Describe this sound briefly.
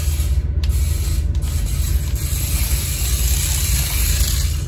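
Tiny toy RC car's electric motor and plastic gears whirring as it drives over a hard floor. The whir stops briefly several times, with a steady low rumble underneath.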